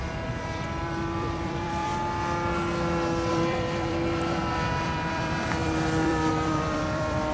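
Radio-controlled model airplane's engine and propeller running in flight, a steady drone whose pitch drifts slowly up and down as it flies past.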